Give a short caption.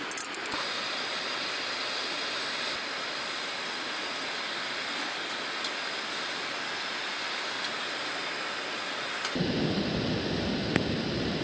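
Steady hiss and sizzle from a small tabletop grill with canned whelks cooking on its wire mesh.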